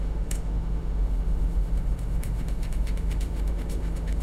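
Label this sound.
plastic tool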